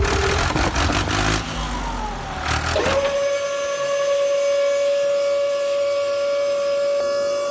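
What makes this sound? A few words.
electric motor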